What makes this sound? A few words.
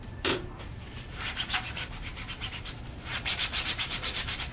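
rag rubbing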